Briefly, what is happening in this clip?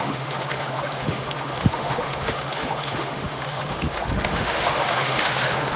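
Small waves lapping and splashing against shoreline rocks, a steady wash of water.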